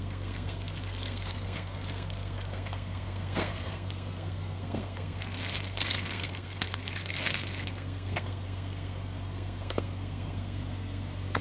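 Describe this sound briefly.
Clear plastic wrapping crinkling and rustling as a plastic lunch box is pulled out of its cardboard packaging and handled, with a few light knocks and clicks. A steady low hum runs underneath.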